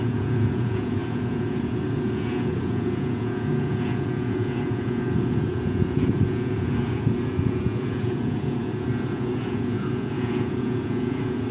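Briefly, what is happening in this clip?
Corded electric hair clipper buzzing steadily while trimming hair around the ear.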